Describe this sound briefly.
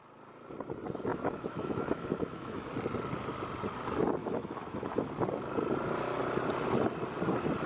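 Wind buffeting the microphone of a moving vehicle.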